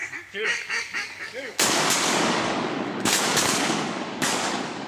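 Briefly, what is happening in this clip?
Hunters blowing cut-down duck calls at mallards: long, loud runs of rapid quacks and chatter.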